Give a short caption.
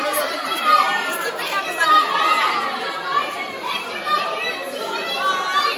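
Many voices talking over each other at once: steady crowd chatter echoing in a large room.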